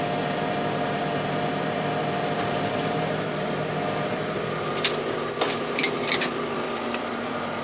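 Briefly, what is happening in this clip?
John Deere 6410 tractor's diesel engine running steadily under load while pulling a John Deere 535 round baler in the field, heard from inside the cab.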